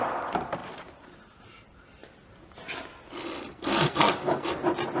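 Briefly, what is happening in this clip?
Hand bow saw cutting through whitetail deer rib bones in rapid back-and-forth strokes.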